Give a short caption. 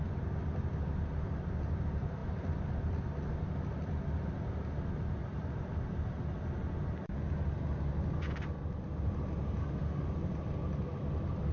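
Western Star 4800 truck's diesel engine idling, heard from inside the cab as a steady low drone.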